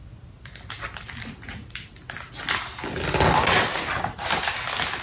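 Pages of a hardcover picture book being turned by hand: paper rustling and crackling, with one sharp page flap a little past the middle.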